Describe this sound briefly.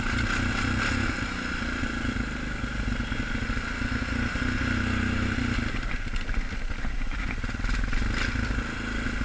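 A 2002 Honda Foreman 450 ATV's single-cylinder four-stroke engine runs as the quad is ridden along a snowy trail.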